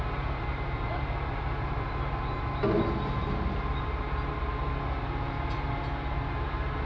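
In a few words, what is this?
machine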